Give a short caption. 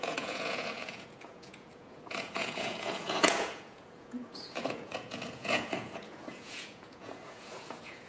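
Fabric-covered cardboard rustling and scraping as it is handled and slid over a wooden floor.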